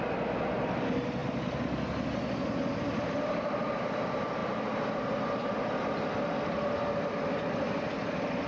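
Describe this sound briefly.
A diesel train running by on the rails.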